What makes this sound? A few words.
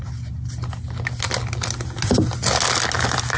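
plastic bag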